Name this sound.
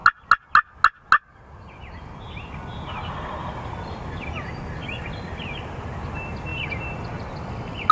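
turkey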